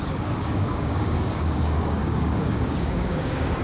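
Steady outdoor city ambience with a low rumble.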